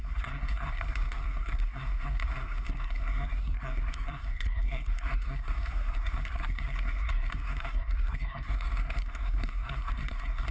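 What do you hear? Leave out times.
Steady wind buffeting and gravel rumble on a moving bike-mounted camera's microphone as a mountain bike rolls down a gravel track, with a heavy low drone throughout.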